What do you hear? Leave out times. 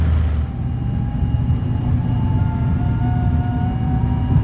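Jet airliner engines spooling up.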